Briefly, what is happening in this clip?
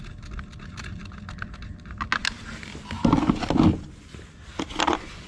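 Hard plastic switch panel being handled and worked on by hand: irregular small clicks, taps and scrapes.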